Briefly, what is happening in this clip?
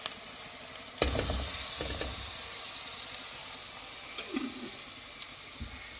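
Onions and tomato paste frying in oil in a steel pot, sizzling steadily, with wooden-spoon stirring and knocks against the pot.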